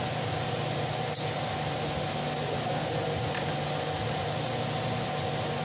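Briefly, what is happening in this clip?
Steady whirring hum of a running electric fan, with a few small clicks.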